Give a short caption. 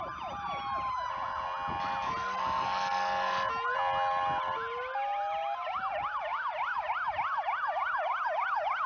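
Sirens of several fire vehicles sounding together as they drive past in a column.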